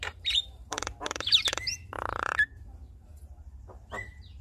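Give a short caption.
A male and a female Javan myna (jalak kebo) calling back and forth in a duet: a rapid jumble of harsh squawks, clicks and whistled gliding notes, with brief lulls.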